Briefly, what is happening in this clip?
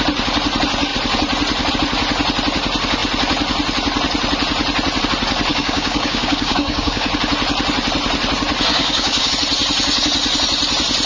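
A mobile circular sawmill runs with its belt-driven engine going steadily in a fast, even beat.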